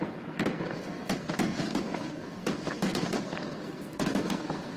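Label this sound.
fireworks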